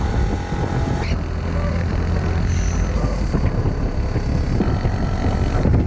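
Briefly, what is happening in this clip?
Motocross bike engine running steadily while shuttling a mountain biker uphill, with wind on the action camera and irregular rattling along the way.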